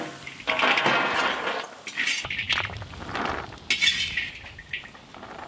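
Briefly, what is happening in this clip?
Perforated metal skimmer stirring and scraping dry-roasting peanuts around a wide metal kadai, the nuts rattling and clinking against the pan in repeated irregular strokes.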